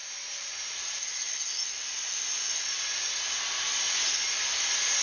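High-speed handheld rotary tool running with a steady high whine and hiss as it sands paint off an engraved aluminium badge, growing gradually louder.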